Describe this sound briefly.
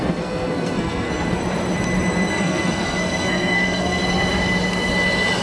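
Southern Class 377 Electrostar electric multiple unit moving slowly past along the platform, with a steady running rumble and hum.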